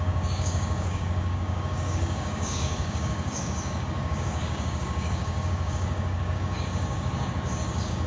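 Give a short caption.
Car ferry Aki's engines running steadily while underway: a deep, even drone with a faint steady whine above it, and light rattles now and then.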